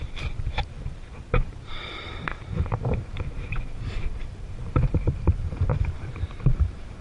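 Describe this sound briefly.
Knocks, bumps and clatter as someone moves through a small sailboat's cabin and climbs out to the cockpit, over a steady low rumble.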